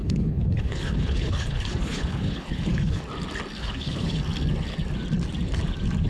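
Strong gusty wind buffeting the microphone, with water lapping at the shore.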